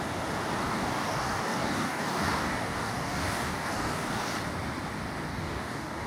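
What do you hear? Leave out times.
Sea surf breaking and washing against the rocks at the foot of a cliff: a steady rush that slowly swells and eases, with some wind on the microphone.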